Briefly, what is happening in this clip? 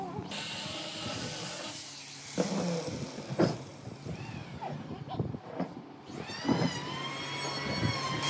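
Workshop machine noise.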